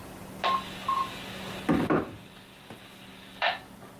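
Repeater tail coming back through a handheld transceiver's speaker after the call, with narrow radio-band hiss. Two short beeps, a courtesy tone from the repeater, come about a second in. Two sharp clicks follow near the middle, and a short burst of squelch noise comes near the end.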